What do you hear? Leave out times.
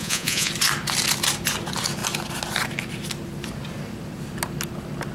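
Paper crinkling as a crumpled note is unfolded and smoothed flat by hand.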